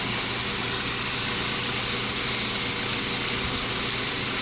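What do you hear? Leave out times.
Steady hum and hiss of a vehicle idling, heard inside the cabin.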